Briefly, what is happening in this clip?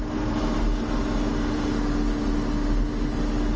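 John Deere 4630 tractor's turbocharged six-cylinder diesel working steadily while pulling a chisel plow, heard from inside the cab: an even drone with a constant hum.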